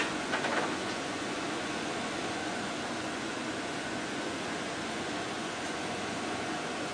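Steady fan-like machine hum with faint steady tones running through it, after a single sharp click a quarter of half a second in.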